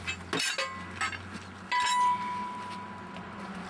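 Steel hand tools clinking and clanking against each other as they are put down: four sharp metallic clanks in the first two seconds, the last leaving a ringing tone that fades over about a second and a half.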